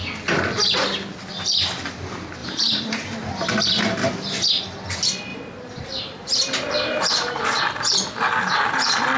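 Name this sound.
bird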